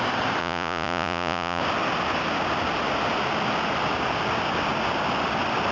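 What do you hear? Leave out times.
Muddy floodwater rushing over a concrete dam face, a loud, steady rush of water that does not let up.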